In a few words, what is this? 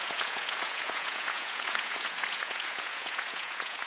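applause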